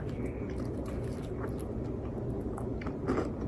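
A person chewing crunchy fried chicken, with irregular crackles and wet mouth clicks and a couple of louder crunches about three seconds in.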